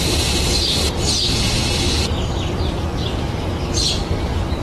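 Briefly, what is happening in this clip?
Potato patties shallow-frying in hot oil in a nonstick pan.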